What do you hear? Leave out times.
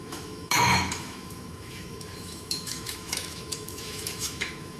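Spoon and kitchen dishes clinking and knocking.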